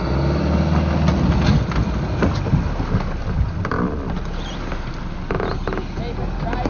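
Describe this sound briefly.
A vehicle engine running steadily, with a low hum. Indistinct voices and louder activity come in during the later part.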